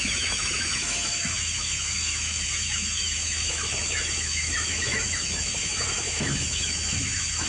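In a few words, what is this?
chickens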